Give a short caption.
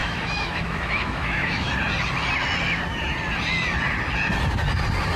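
A dense chorus of many birds calling over one another.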